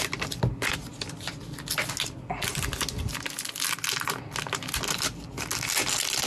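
Crinkling and tearing of a foil mylar card pack being opened, then a clear plastic sleeve of trading cards being handled: a run of short crackles and clicks, busiest near the end.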